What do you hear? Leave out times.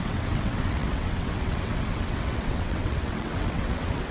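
Steady rushing noise of a waterfall close by and its heavy spray, falling like rain.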